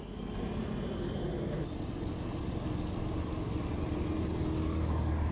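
A motorcycle engine running and growing louder toward the end, over steady wind and road rumble on a bicycle-mounted action camera.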